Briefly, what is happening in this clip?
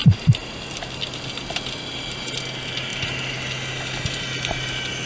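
Underwater sound picked up by a diver's camera.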